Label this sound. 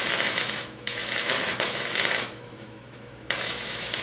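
arc welder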